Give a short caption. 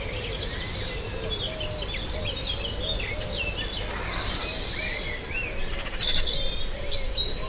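Spring birdsong: several songbirds singing over each other in fast high trills, chirps and warbled phrases, with a steady low rumble underneath.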